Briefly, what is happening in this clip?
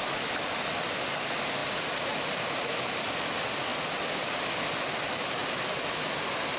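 Waterfall pouring into a pool: a loud, steady rush of falling water.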